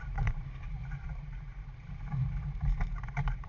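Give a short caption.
Wind buffeting the deck-mounted microphone over the rush and slap of choppy water along the hull of a C&C 31 sailboat under sail; a gusty, uneven low rumble with no engine.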